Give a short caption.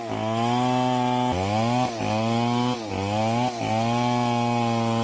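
STIHL MS 070, a big single-cylinder two-stroke chainsaw, ripping lengthwise through a log at high revs.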